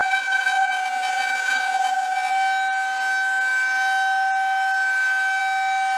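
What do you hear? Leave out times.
Federal Signal 2001-130 rotating electromechanical siren sounding one long, steady-pitched wail during a monthly test, swelling and fading slightly as its horn turns.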